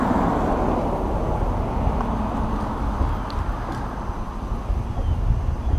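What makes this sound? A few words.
robotic mower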